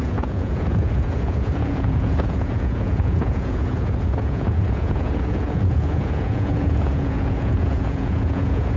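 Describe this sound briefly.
Wind buffeting the microphone on a small boat under way over choppy water, a loud steady low rumble.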